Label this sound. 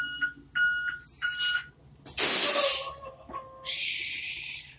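bus beeper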